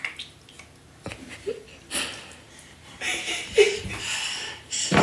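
A baby making short little vocal sounds and soft giggles, with soft wet pats and clicks from hands playing in yogurt.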